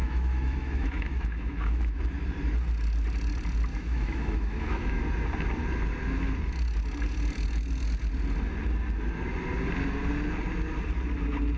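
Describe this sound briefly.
ATV engine running as the quad rides a dirt trail, its pitch rising and falling with the throttle, over a heavy low rumble.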